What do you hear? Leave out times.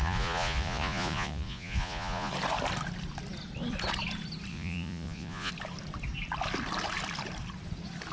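Hands groping and splashing in shallow muddy pond water.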